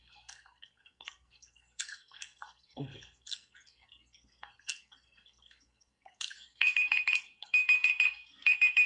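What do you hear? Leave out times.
Wet mouth sounds of eating: chewing, lip smacks and small clicks, with a few short low throat sounds.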